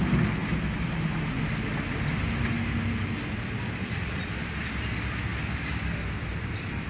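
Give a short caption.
Heavy demolition-site machinery: the diesel engines of excavators and dumpers run under a dense, steady rumble, with a few short knocks.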